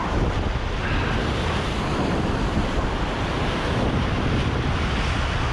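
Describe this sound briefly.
Wind buffeting the microphone in a steady low rumble, over the wash of ocean waves.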